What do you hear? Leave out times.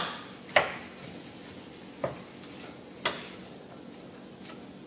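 Wooden spoon stirring meat and onions in a stainless steel pan, knocking against the pan's side in sharp clacks at irregular intervals, four of them loud, over a faint steady sizzle of the cooking meat.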